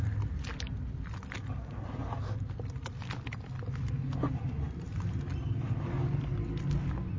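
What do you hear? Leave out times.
Hands squeezing and stirring soft wet dirt slurry in a plastic basin, giving many short wet squelches and splashes over a steady low rumble.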